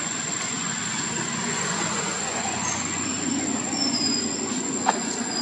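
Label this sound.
ambience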